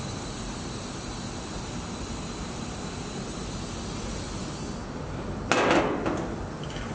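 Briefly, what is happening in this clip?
A steady hiss throughout.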